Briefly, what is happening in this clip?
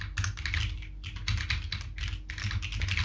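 Continuous typing on a custom 60% mechanical keyboard with lubed, broken-in Hyperglide MX Brown tactile switches, a polycarbonate plate and PBT keycaps, the switches giving a light scratch on each press.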